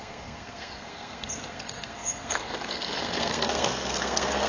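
Birds chirping in short, high, falling calls, then a car approaching on the asphalt road, its tyre and engine noise swelling over the last second and a half.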